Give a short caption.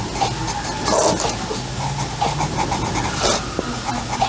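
Cezan colored pencil scratching faintly on coloring-book paper in short, irregular shading strokes.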